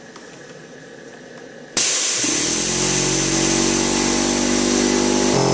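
A 1.3-horsepower portable electric air compressor switching on abruptly about one and a half seconds in. Its motor spins up within a fraction of a second, then runs steadily with a loud hum and hiss.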